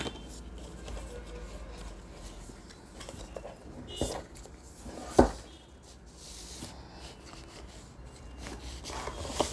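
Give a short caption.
Cardboard speaker packaging being opened by hand: a flap pried open and a black inner box slid out of its printed cardboard sleeve. Scattered taps and knocks.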